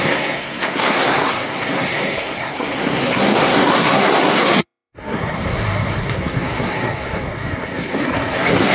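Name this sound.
waves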